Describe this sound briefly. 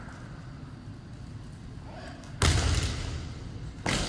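Kendo bout: several sharp cracks of bamboo shinai striking armour.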